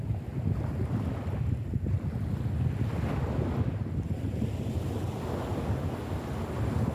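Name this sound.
waves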